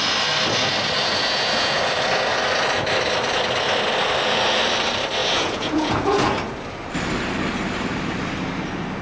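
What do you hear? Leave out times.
John Deere 7R 330 tractor passing close with two HW80 tipping trailers, the trailers rattling and clattering loudly.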